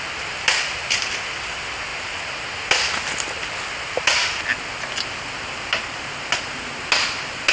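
Dry dead bamboo cracking and knocking as poles are cut and pulled down: about ten sharp cracks at uneven intervals.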